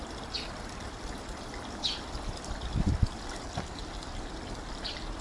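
Spring water trickling steadily into a small stone-lined pond, with a few brief high chirps and a dull low bump about two and a half seconds in.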